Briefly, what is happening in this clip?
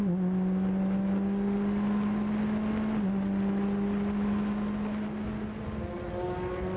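Super FJ formula car engine at racing speed, revving up and shifting up through the gears with several quick drops in pitch.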